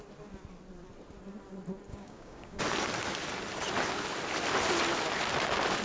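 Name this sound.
tent fabric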